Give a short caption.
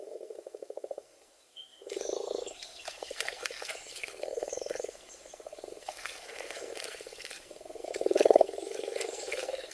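Breeding chorus of common frogs (grass frogs) calling in a pond.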